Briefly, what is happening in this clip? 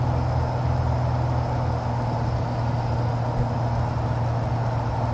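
Steady drone of a Sonex Waiex's Corvair 3.0 air-cooled flat-six engine and propeller heard inside the cockpit during a descent.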